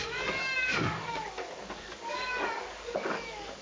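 A person wailing in a high voice: a run of about four drawn-out cries, each rising and falling in pitch.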